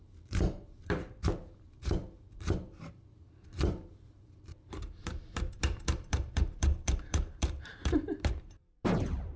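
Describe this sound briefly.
Chef's knife chopping vegetables on a wooden end-grain cutting board.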